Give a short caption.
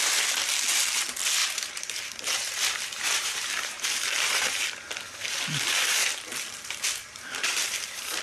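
Plastic mail satchel crinkling and rustling as it is handled, opened and crumpled by hand.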